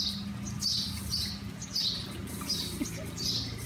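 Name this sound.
scrubbing fur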